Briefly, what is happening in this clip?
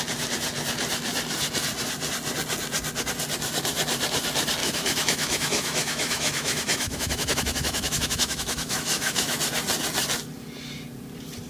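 Bristle brush scrubbing a soiled leather car seat in quick, even back-and-forth strokes, working the cleaner into the leather.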